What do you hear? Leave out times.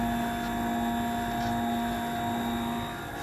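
Geared NEMA 17 stepper motor, fed by a micro-stepping driver, running a timing-belt drive on a Dobsonian telescope mount.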